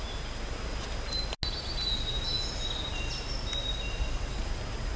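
Small birds singing in a birch and pine forest: several short, high, thin whistled notes over a steady low rumble. The sound drops out for an instant about one and a half seconds in.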